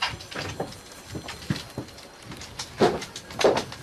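Light knocks and scuffs of someone getting up from a desk chair, then footsteps on a hard office floor near the end, two firm steps a little over half a second apart.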